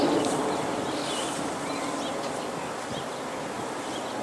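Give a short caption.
Birds chirping now and then over a steady outdoor background hush. No club strike is heard.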